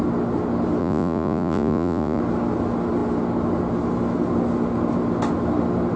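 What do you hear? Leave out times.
JR West 113 series electric train running at steady speed, heard from inside the front car: a continuous running rumble with a steady multi-tone hum.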